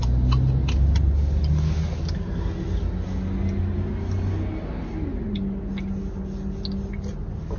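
Car engine running steadily, heard from inside the cabin, its hum gliding down a little to a lower steady pitch about four and a half seconds in. Faint small clicks and sips come from drinking from a can.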